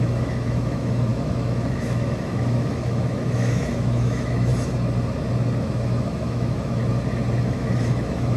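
Steady low machine hum of the tailor's pressing equipment, with a few short hisses of steam from a hose-fed industrial steam iron as it presses suit-trouser fabric.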